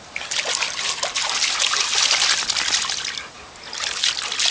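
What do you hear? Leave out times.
A German Shepherd wading through a shallow creek, its legs splashing and sloshing the water in an uneven patter, with a couple of short lulls.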